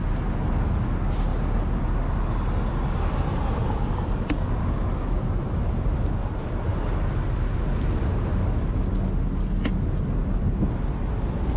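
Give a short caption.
City street traffic, cars and buses passing, heard from a bicycle riding through the streets over a steady low rumble.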